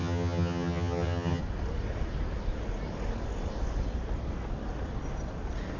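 Steady low rumble of city street ambience, with no single sound standing out.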